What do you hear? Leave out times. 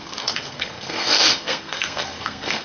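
Eating rice by hand from a ceramic plate: fingers mixing and scraping rice against the plate, with chewing, and scattered sharp clicks and taps on the plate.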